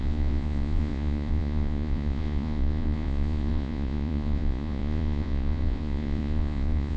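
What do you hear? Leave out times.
Steady low rumble of a regional express train in motion, heard from inside the passenger carriage: wheels running on the rails with the carriage's running noise.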